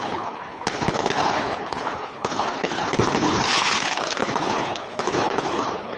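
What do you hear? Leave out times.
A fireworks display: aerial shells and firecrackers going off in quick succession, many sharp bangs with crackling between them.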